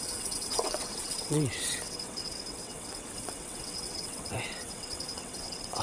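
Steady high-pitched chorus of night insects chirping, with a few faint, short voice sounds over it.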